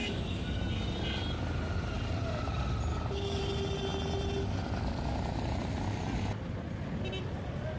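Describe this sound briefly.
Busy city street traffic: a steady rumble of engines and tyres.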